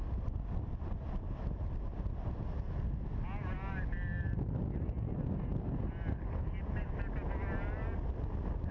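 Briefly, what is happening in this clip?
Loud, steady wind rushing over the camera microphone of a paraglider in flight.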